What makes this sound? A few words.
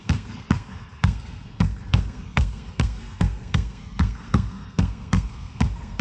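basketball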